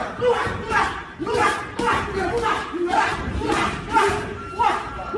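Several people shouting and yelling over one another, with loud rising and falling cries coming every second or so, around a boxing sparring match.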